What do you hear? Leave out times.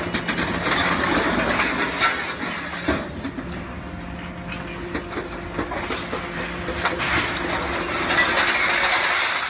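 Hydraulic scrap metal shear and excavator running steadily, with repeated clanks and stretches of crunching as scrap car-body metal is dropped and pushed into the shear's hopper and cut.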